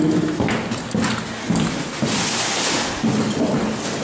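Footsteps of a man walking along a hallway floor while carrying film reels, about two steps a second.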